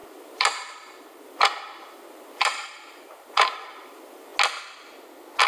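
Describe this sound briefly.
Clock ticking.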